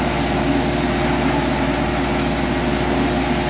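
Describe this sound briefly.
Band sawmill running steadily: a continuous machine hum with a few constant tones that does not change in level or pitch.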